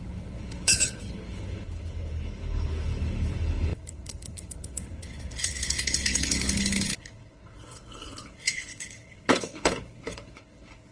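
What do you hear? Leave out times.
Close-miked eating of stewed pork trotter: chewing and gnawing on the meat and bone, with scattered light clinks of a spoon and glass dishes.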